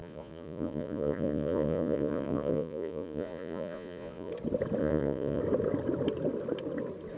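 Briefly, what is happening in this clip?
Scuba diver breathing underwater through a regulator.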